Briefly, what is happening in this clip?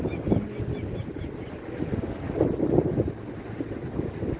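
Car driving along a seaside road, its running noise mixed with wind buffeting the microphone.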